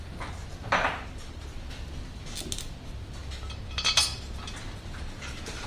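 Metal parts clinking and scraping, a few separate knocks about a second apart, as the cylinder head of a 14 hp Kohler engine is handled and set in place. A steady low hum runs underneath.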